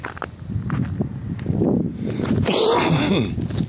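Footsteps on dry, stony ground while walking, as a run of short crunches, with a loud breathy burst from the walker's own mouth and nose, like a sneeze or a heavy exhale, about three seconds in.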